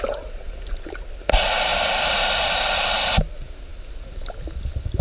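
Underwater sound picked up by a submerged camera in murky lake water: a low rumble with scattered faint clicks and crackles. About a second in, a steady hiss starts suddenly and cuts off just as suddenly about two seconds later.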